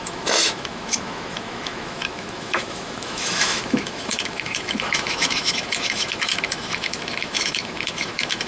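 Fingers handling the metal magazine cover and lever knob of a Kalibrgun Cricket air rifle: one sharp click less than half a second in, then a run of light, irregular clicks and scraping from about halfway on.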